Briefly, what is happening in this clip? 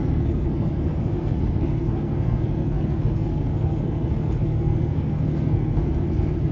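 Steady road noise of a car driving at speed, heard from inside the cabin: a low rumble of tyres and engine.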